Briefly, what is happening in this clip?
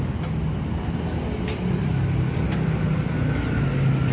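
Street noise with passing traffic.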